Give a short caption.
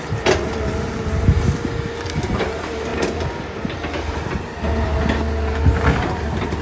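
Caterpillar hydraulic excavator working brush and small trees: a steady engine drone with a high, steady whine over it, broken by several sharp cracks of snapping wood.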